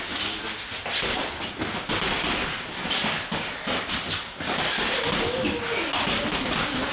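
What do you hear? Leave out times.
Sparring in a boxing ring: gloves landing punches and blocks, and feet shuffling and stamping on the ring floor, in a run of irregular slaps and thuds.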